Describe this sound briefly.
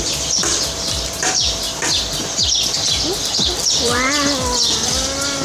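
Small birds chirping over and over in short, high calls, with a few sharp clicks.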